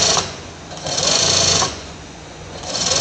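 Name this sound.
sewing machine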